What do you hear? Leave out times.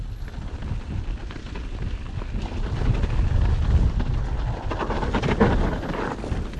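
Wind buffeting an action camera's microphone on a mountain bike, mixed with the rumble and knocks of the bike rolling fast over a dirt trail.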